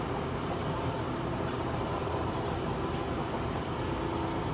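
Steady rushing noise with a faint hum, the running water filtration of a store's aquarium tanks.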